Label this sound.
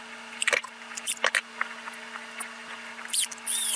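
drill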